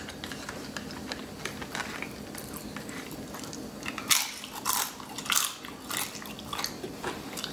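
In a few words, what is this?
chips chewing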